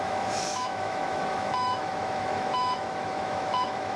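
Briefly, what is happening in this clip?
Time-signal beeps from a modified-DCF77 AM-coded 25 MHz radio transmitter.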